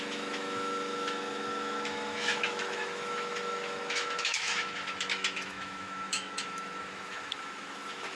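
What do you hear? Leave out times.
Milking machine's vacuum pump motor running with a steady hum.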